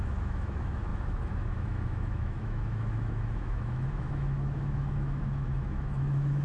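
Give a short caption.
Dodge Charger 392's 6.4-litre HEMI V8 exhaust droning steadily while cruising, heard from inside the cabin. Its pitch steps up and down a few times as the engine speed changes.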